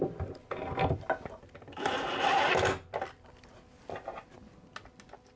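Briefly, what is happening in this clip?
Cordless impact driver driving wood screws into a maple table support, running in short bursts.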